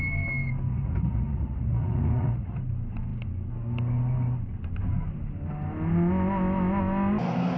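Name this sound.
rally car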